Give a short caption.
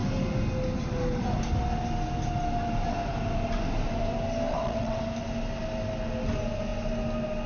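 Korail Seoul Subway Line 3 electric train heard from inside the passenger car while running.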